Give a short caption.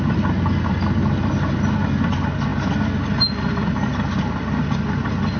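Small Mitsubishi BD2J crawler dozer's diesel engine running steadily under load as it pushes soil.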